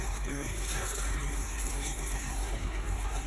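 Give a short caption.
Tractor engine idling steadily.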